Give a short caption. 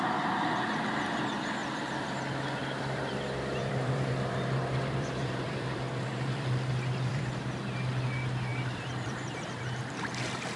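Steady rush of river water around a wading angler.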